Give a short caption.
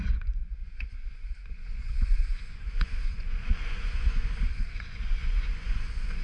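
Skis scraping and hissing down a steep snow couloir, with wind buffeting the action camera's microphone as a constant low rumble. A few short clicks and knocks come from ski and pole contact along the way.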